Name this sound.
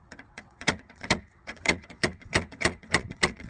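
door knock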